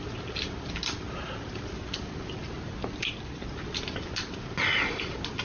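A sauce-coated boiled prawn being peeled by hand: scattered sharp clicks and crackles of shell breaking and wet, squishy pulling. A louder, half-second rustle comes about five seconds in.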